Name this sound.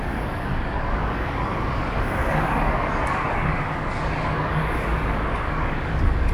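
traffic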